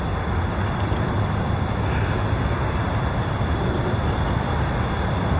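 Steady outdoor background noise: a low rumble under an even hiss, with no distinct events.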